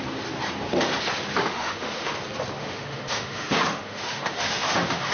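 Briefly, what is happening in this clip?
Knife chopping coconuts: irregular sharp knocks, several of them, over steady background noise.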